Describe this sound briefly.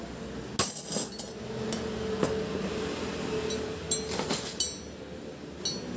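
Steel combination wrenches clinking and knocking against each other and on a wooden tabletop as they are picked from a pile and laid out in a row.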